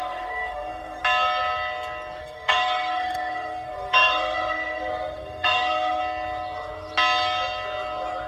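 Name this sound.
church bell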